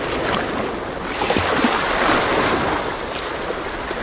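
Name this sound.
sea waves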